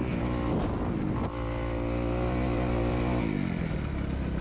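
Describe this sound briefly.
Small off-road engines revving, the pitch climbing and dropping over and over with throttle changes.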